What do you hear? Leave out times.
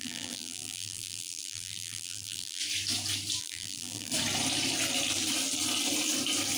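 Tap water running into a bathroom sink and splashing over hands and a wet parakeet being washed under it. Three brief, sharp, louder sounds stand out, spread through the running water.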